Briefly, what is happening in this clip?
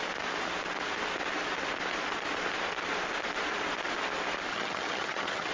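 Old-film surface noise.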